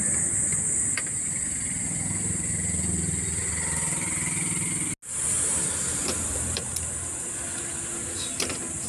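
Steady low rumble of an engine running nearby under a high steady hiss, with a few sharp metallic clicks in the second half as parts are fitted to a truck starter motor. The sound drops out for an instant about halfway through.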